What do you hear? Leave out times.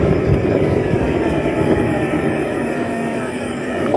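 Electric longboard rolling on a paved trail: a steady rumble of the wheels on asphalt with wind on the microphone, over a faint motor whine that falls in pitch as the board slows.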